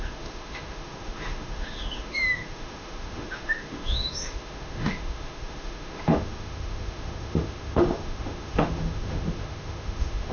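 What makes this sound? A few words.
tool handling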